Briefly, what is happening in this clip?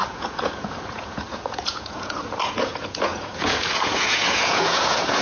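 Close mouth sounds of a person eating a cheese-sauce-covered Italian beef sandwich: wet chewing and smacking with scattered sharp lip and tongue clicks.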